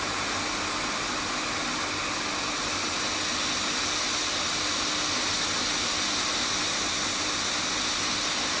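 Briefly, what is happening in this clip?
Budget hot air rework station blowing a steady hiss of hot air onto a tablet's charging connector to melt its solder for desoldering.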